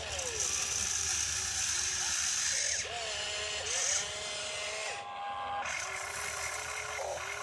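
Toy RC excavator's small electric motors whining as the boom and bucket move, the whine rising, holding and falling in pitch several times. A short steady beep sounds about five seconds in.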